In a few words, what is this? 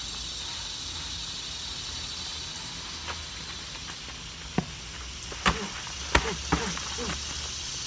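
boxing gloves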